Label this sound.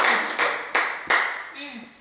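clapping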